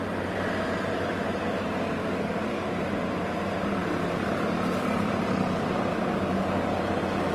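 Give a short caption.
Diesel truck engine working hard on a steep mountain hairpin, mixed with the engines of passing motorcycles and a car.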